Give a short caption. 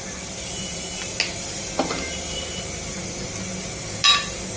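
Kitchen utensils clinking lightly, about five separate clinks.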